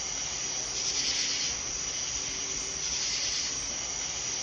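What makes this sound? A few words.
cricket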